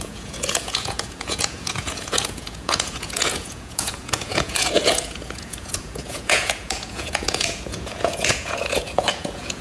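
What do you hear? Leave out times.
Thick, stringy clear slime full of foam beads being poured and squeezed out of a plastic bottle, with dense sticky crackling and popping as it stretches and peels away.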